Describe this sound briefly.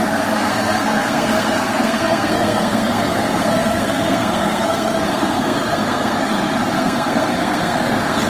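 Steady rushing noise of a restaurant kitchen's gas range burners and extraction.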